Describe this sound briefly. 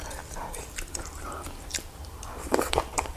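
Close-miked eating: chewing with many small wet clicks, and chopsticks tapping in a glass soup bowl.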